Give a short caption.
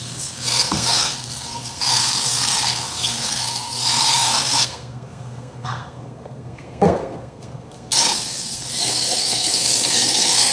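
Scrubbing Bubbles Bathroom Grime Fighter aerosol can spraying foam cleaner in three long hissing bursts that start and stop sharply, with a couple of short knocks.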